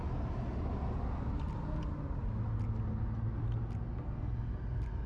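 Steady low engine hum of an idling vehicle, with a few faint clicks.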